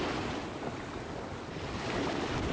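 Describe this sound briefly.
Strong wind buffeting the microphone over a choppy sea, with the rush of waves; the noise swells in gusts a few times.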